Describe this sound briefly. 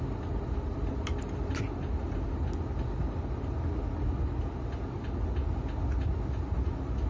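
Steady low rumble with a few light, sharp clicks of a screwdriver tip against the metal parts inside an opened exhaust fan motor around its bushing.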